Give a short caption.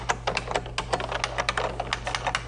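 Typing on a computer keyboard. Scattered single key presses for most of the first two-thirds.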